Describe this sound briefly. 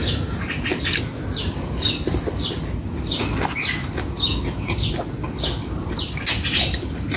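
Close-up chewing and lip-smacking of someone eating a bamboo-shoot salad with fresh leaves by hand: a run of short wet crackles, with a few sharper clicks.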